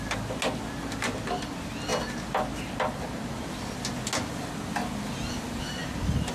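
Screwdriver clicking against circuit breaker terminal screws as each termination is checked for tightness: about eight sharp, irregular clicks over low steady background noise. A loose breaker terminal is what this check guards against, since it makes a hot joint.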